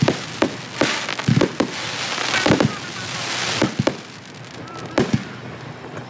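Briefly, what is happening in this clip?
Fireworks display: aerial shells bursting overhead in a series of sharp bangs at irregular intervals, some coming in quick clusters, with crackle and rumble between them.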